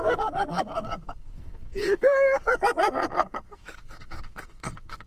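A man laughing hard in bursts.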